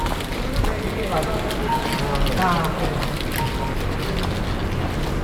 Ascolto il tuo cuore, città. I listen to yout heart, city. Several chapters **SCROLL DOWN FOR ALL RECORDINGS** - Shopping afternoon in the time of COVID19 Soundwalk
"Shopping afternoon in the time of COVID19" Soundwalk
Chapter XIX of Ascolto il tuo cuore, città. I listen to yout heart, city. Chapter XIX
Monday March 23 2020. Short walk and shopping in the supermarket at Piazza Madama Cristina, district of San Salvario, Turin thirteen after emergency disposition due to the epidemic of COVID19.
Start at 3:10 p.m., end at h. 3:48 p.m. duration of recording 38’00”''
The entire path is associated with a synchronized GPS track recorded in the (kml, gpx, kmz) files downloadable here:
Piemonte, Italia, 23 March 2020, 03:10